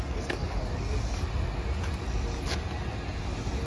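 Car engines running, a loud, steady low rumble, with a couple of brief clicks.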